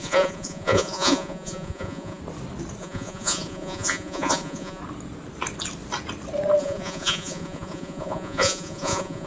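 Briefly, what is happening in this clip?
Close-miked chewing of food, with irregular short clicks and wet mouth sounds between quiet stretches.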